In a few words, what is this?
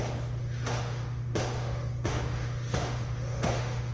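footsteps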